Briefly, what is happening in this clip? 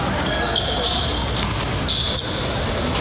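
Basketball dribbled on a hardwood gym floor, with sneaker squeaks and voices echoing in a large hall.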